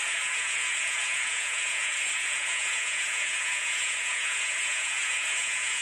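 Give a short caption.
Loud, steady noise of a ship's engine-room machinery running, heard as an even hiss with a faint steady whine.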